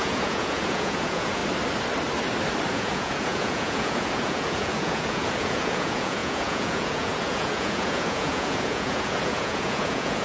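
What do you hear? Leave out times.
Waterfall.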